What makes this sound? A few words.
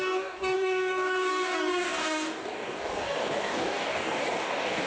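train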